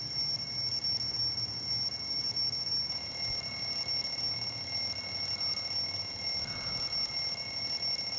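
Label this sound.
alarm clock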